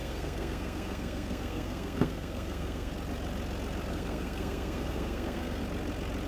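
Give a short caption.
UTB 445 tractor's diesel engine running at a steady low speed.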